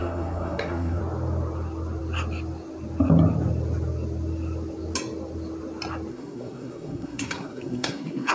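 Metal knife and cake server clinking and scraping against a ceramic plate while a slice of steamed cassava cake is cut and lifted, with a dull knock about three and a half seconds in and a quick run of light clinks near the end. A steady low hum lies underneath.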